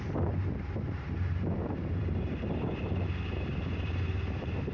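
Bus engine running with a steady low drone and road noise, heard from inside the moving bus.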